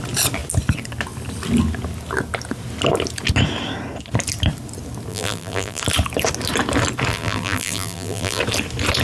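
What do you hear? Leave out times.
Close-miked chewing of raw beef: a dense, irregular run of quick mouth clicks and smacks.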